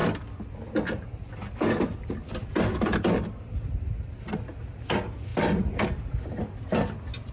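Irregular clunks, knocks and scrapes of an UltraVac bagger blower housing being handled and fitted against an Exmark zero-turn mower deck, the loudest knocks about one and a half, two and a half and five and a half seconds in.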